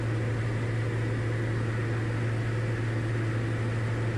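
Diamond DA40 light aircraft's engine and propeller droning steadily in cruise, heard inside the cabin as an even, deep hum with a wash of noise over it.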